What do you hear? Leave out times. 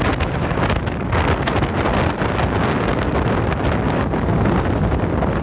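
Wind blowing hard across the microphone, a loud, steady rumbling buffet with constant small flutters in level.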